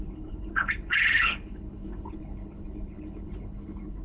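A bird calling about a second in: a short note, then a louder harsh call lasting about half a second. Faint high chirping goes on steadily underneath, about six chirps a second.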